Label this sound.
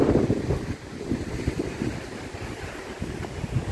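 wind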